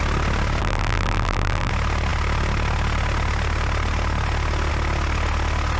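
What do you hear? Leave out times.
A Cessna 150's four-cylinder Continental O-200 engine and propeller running steadily at low power, heard close up from outside the aircraft.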